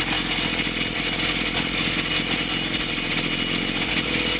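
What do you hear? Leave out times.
Rebuilt Honda UMK40 two-stroke brush cutter engine running steadily on test, with no load on it.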